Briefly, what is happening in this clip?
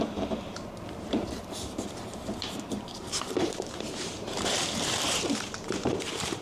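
Soft, rapid scratchy strokes, evenly spaced, of a paint applicator worked over the ribbed base of a coffee table.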